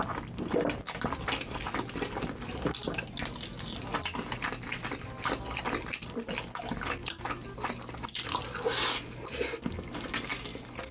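Close-miked eating sounds: chewing fried chicken, with irregular crunches and wet mouth smacking.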